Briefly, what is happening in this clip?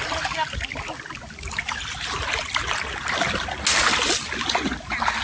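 Water sloshing and splashing.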